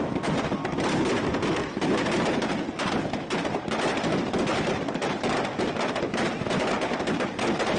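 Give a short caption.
Firecrackers packed into a burning Ravana effigy going off in a loud, continuous barrage of rapid bangs and crackles.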